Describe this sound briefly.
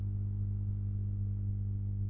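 Steady low electrical mains hum with a ladder of overtones, picked up on the recording.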